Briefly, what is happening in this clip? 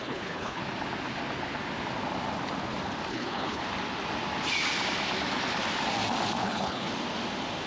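Steady rain hiss and city traffic on wet streets.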